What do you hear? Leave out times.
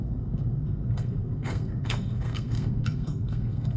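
Close-miked chewing of a mouthful of food, with many small crisp crunches and mouth clicks.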